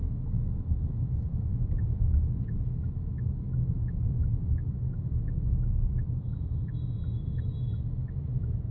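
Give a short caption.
Car cabin road noise: a steady low rumble from the engine and tyres as the car drives along.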